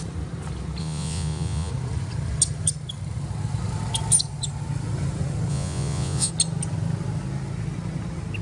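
Steady low rumble of wind on the microphone, with a few clusters of short, high squeaks about a third, half and three-quarters of the way in.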